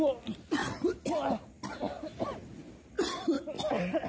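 A man coughing and heaving in a string of about seven short, harsh bursts.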